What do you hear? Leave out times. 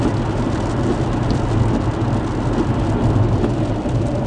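Steady road and engine noise inside a vehicle cabin at highway speed in rain, a continuous low rumble and hiss.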